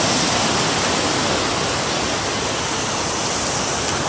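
Steady, even rushing noise of surf and wind.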